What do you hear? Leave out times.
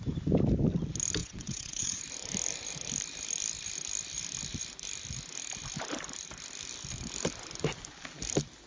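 Lake water splashing and sloshing against a camera as it dips in and out at the surface.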